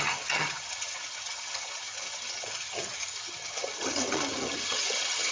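A steel spatula knocks and scrapes twice against an aluminium kadai near the start, then thick onion-tomato masala sizzles faintly in the pan. About four seconds in, cut mushrooms tumble in from a bowl.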